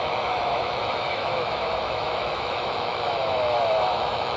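Midland handheld radio's speaker hissing with static while it picks up a distant station from Japan over long-distance propagation; a faint, wavering voice comes through under the noise.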